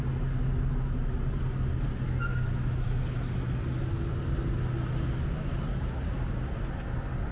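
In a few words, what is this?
traffic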